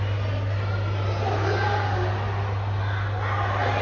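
Steady low hum with faint, indistinct voices of people in the background.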